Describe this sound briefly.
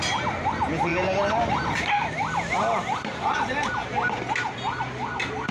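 A siren rising in pitch.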